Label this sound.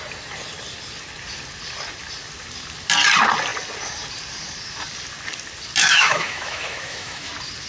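frying eggs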